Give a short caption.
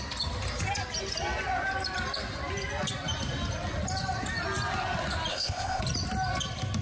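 Basketball bouncing on a hardwood gym court during play, with a steady background of voices in the large hall.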